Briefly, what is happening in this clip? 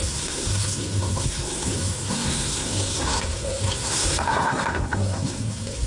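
Sliced onion sizzling in olive oil with browned garlic in a metal frying pan, tossed with metal tongs that click against the pan now and then.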